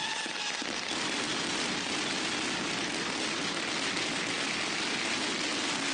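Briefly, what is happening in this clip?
Daytime fireworks barrage: whistling fireworks give sliding, falling whistle tones over rapid crackling bangs.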